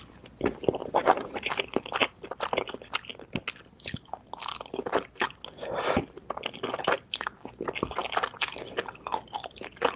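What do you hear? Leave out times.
Close-miked eating of saucy stir-fried udon and instant noodles: wet chewing and slurping, with quick irregular mouth smacks and squishes.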